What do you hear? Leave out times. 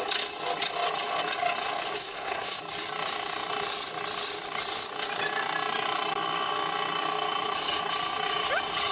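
Wood turning on a belt-driven lathe: a hand-held chisel scraping and cutting into the spinning wood and throwing off chips, over a steady hum from the lathe's electric motor. The cutting stops briefly a few times as the tool is lifted.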